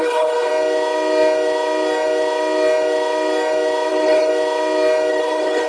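The Sudbury Wolves' hockey goal horn blasting one long, steady note made of several tones at once, like a train horn.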